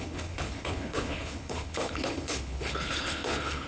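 Shaving brush working soap lather over the face, heard as faint, irregular soft clicks and rustles.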